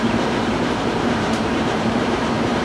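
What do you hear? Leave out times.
Steady, even mechanical rumble with a low hum, unbroken throughout.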